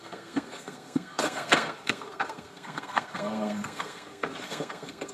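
Packing paper rustling and crinkling and the cardboard box being handled as it is unpacked, with a series of short irregular crackles throughout.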